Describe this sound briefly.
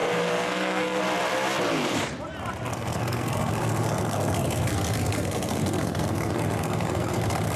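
Drag race car V8s at a drag strip. First a race car's engine revs up and is held high through a burnout. After a cut, an engine rumbles at low revs while the car rolls past.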